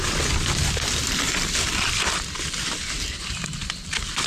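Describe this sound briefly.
Dry leaf litter rustling and crackling under gloved hands and a knife as mushrooms are dug out of the forest floor, in uneven bursts with sharp crackles.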